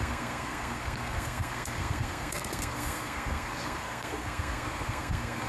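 A few light, sharp clicks from a computer keyboard and mouse being worked, including a quick cluster of clicks a little past the middle, over a steady low hum.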